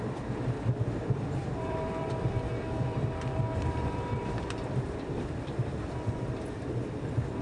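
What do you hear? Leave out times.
Passenger coach running along the rails with a steady low rumble and occasional wheel clicks.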